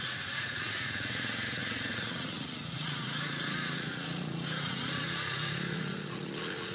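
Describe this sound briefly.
Yamaha Mio i 125 exhaust valve being lapped into its seat with coarse grinding compound.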